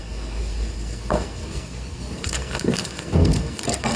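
Plastic toy capsule and the small plastic bag of toy parts handled in the hands: one sharp plastic click about a second in, then a few light knocks and rustles near the end.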